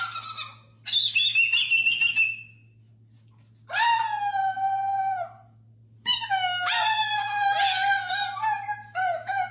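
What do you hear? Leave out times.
Cockatoos screeching in a string of five long, loud, high calls.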